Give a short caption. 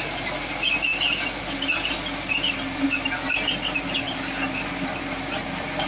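Bulldozer's steel tracks squealing in many short, irregular squeaks as it moves, over the steady running of its diesel engine.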